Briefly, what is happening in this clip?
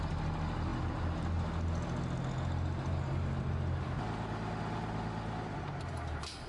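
1965 Mack B61 truck's diesel engine running as the truck drives off.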